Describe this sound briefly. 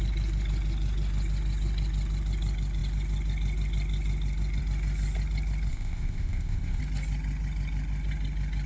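1957 Buick Century's Nailhead V8 idling steadily, with a low, even pulse from the exhaust.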